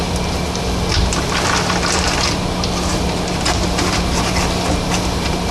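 Hands shifting loose substrate and decorations inside a terrarium: a scatter of small rustles and light clicks over a steady low hum.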